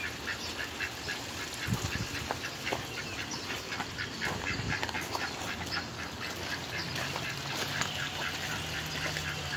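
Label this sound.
duck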